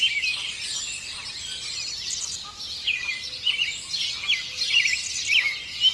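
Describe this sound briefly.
Spring dawn chorus: many songbirds chirping and singing over one another, dense and unbroken.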